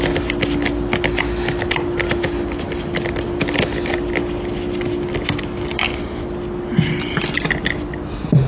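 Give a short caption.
Scattered light clicks, taps and scrapes of gloved hands and small tools working on the plastic and metal parts of a Stihl chainsaw, which is being taken apart to reseat its throttle cable.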